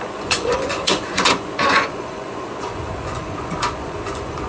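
3D-printed Galileo escapement clock ticking as its plastic pawl, ratchet and escape wheel work: a few sharp, uneven clicks in the first two seconds, then fainter, more even ticks.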